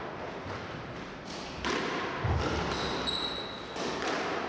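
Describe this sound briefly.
Squash rally.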